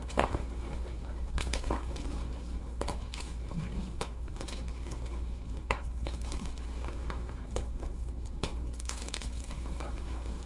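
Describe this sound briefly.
Hands squeezing and crumbling soft blocks of fresh gym chalk into powder: irregular soft crunches and crackles throughout, over a steady low hum.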